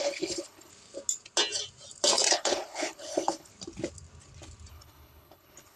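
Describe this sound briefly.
Raw mango pieces being mixed with ground spices and oil in a steel bowl.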